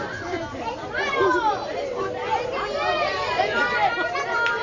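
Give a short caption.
Many voices talking at once, children's voices among them: the chatter of a gathered crowd.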